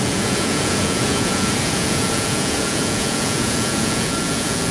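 Loud, steady industrial roar, an even rushing noise with a faint steady high whine, filling a steel plant's production hall.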